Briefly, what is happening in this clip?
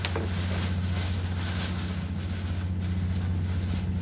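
Steady low hum of a running machine, with a few faint clicks.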